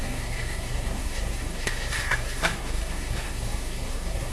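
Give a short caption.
Small metal clicks and scrapes of a little key tool turning the screws that fix a 2.5-inch hard disk into a metal HDD caddy.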